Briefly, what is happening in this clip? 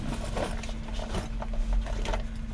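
Clicks, knocks and rustling of someone handling parts of a truck while checking its engine oil.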